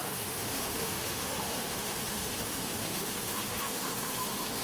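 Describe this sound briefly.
Water of a stone fountain splashing steadily into its basin.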